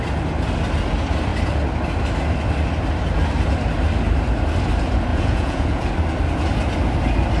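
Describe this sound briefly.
Class 33 diesel locomotive running with a steady low engine rumble as it draws slowly into the platform.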